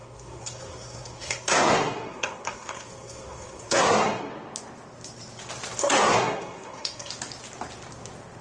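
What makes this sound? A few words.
gunshot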